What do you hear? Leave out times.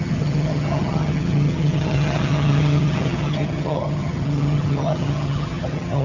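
Motorcycle riding slowly through congested city traffic: a steady low engine hum and surrounding traffic noise, with snatches of indistinct voices throughout.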